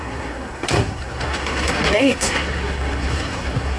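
Low, steady rumble of a car heard from inside the cabin, with one sharp knock about a second in.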